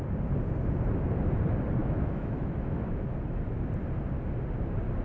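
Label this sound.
volcanic eruption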